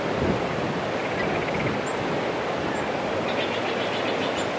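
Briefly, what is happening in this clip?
Steady outdoor rush of wind in a pine forest.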